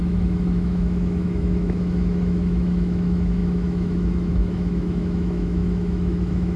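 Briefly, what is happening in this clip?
Boeing 737-900ER's CFM56-7B turbofan engines running at taxi power, heard inside the cabin: a steady drone with a low hum and rumble underneath.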